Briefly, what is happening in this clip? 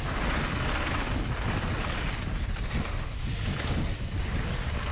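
Wind buffeting the microphone and the low rumble and rattle of a mountain bike descending a dirt trail at speed.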